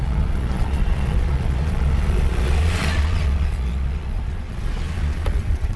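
Car engine and road noise heard from inside the cabin while driving, a steady low rumble. A brief hiss about two and a half seconds in.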